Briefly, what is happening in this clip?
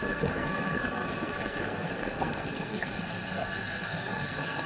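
Underwater ambience during a scuba dive: a continuous gurgling, bubbling wash that swells and fades, with scattered faint clicks and two faint steady tones.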